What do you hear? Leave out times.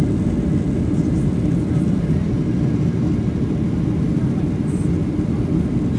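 Jet airliner cabin noise heard from a window seat in flight: the steady, low noise of the engines and rushing air, unchanging in level.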